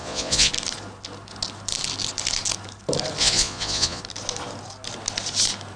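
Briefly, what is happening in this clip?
A Magic: The Gathering Collector Booster pack being torn open, its foil wrapper crinkling in an irregular run of crackles and rustles.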